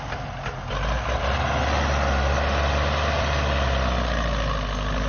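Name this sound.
tractor engine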